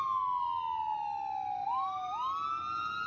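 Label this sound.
fire engine siren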